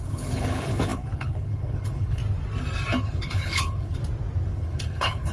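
Metal and enamel clinking and scraping as the green enamel shade of a Petromax pressure lantern is lifted off and handled, with a few sharp clinks in the second half, over a steady low rumble.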